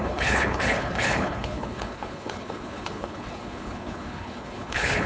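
CNC plasma table servo motors driving the torch carriage in several short bursts, with a few light clicks about half a second apart in the middle.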